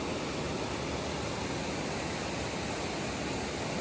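Waterfall cascading over rock ledges into the river, a steady, even rush of water.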